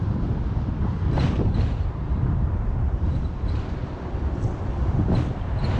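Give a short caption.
Hong Kong double-decker tram running along street tracks, heard from on board: a steady low rumble with several sharp clicks and brief high squeals from the wheels on the rails.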